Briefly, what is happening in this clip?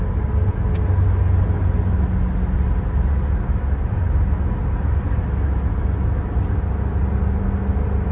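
Car interior at highway speed: a steady, low road-and-engine rumble in the cabin, with a faint steady hum above it.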